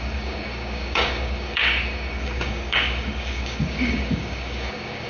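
Snooker balls clicking: three sharp clicks about a second apart as the cue strikes the cue ball and the balls hit each other, with a couple of fainter ticks between them.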